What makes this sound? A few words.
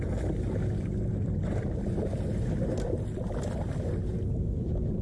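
wind noise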